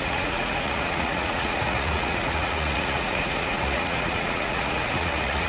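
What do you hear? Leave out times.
A steady motor-like drone with a constant high whine and a hiss underneath, with uneven low rumbles.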